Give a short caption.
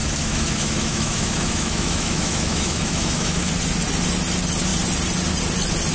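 Bus engine running and road noise heard from inside the cabin as it drives.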